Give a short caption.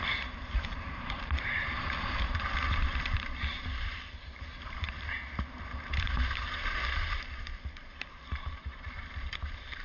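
Skis scraping and hissing over packed, chopped-up snow while wind rumbles on a helmet camera's microphone, the scrape swelling and fading with the turns. A few sharp knocks break in.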